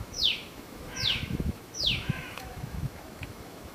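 A bird calling: three short notes, each falling steeply in pitch, about a second apart.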